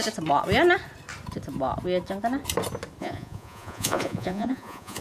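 Kitchen utensils and a kabocha squash half knocking and clattering on a wooden cutting board, several sharp knocks spread over a few seconds, mixed with short bits of a voice. The sound cuts off suddenly near the end.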